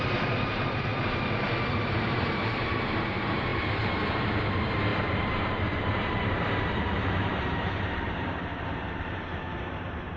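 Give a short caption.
A jet airliner passing low overhead.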